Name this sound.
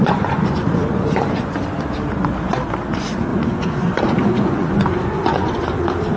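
tennis ball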